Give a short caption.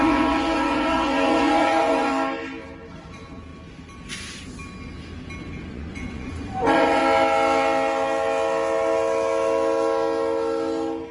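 Diesel freight locomotive approaching, its low engine rumble growing louder.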